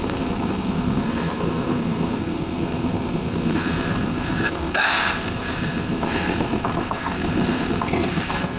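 Royal Enfield Classic 500 single-cylinder engine idling steadily, an even beat of firing pulses. A brief hiss-like noise sounds about four and a half seconds in.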